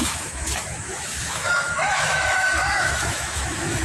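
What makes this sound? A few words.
rooster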